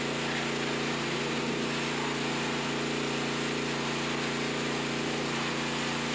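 Bilt Hard 3500 PSI gas pressure washer's 224cc single-cylinder engine running at a constant speed, with an even hiss of high-pressure spray over it.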